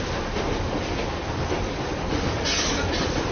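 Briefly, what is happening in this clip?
Interior noise of a moving metro train car: a continuous loud rumble from the running gear with the clickety-clack of wheels over rail joints.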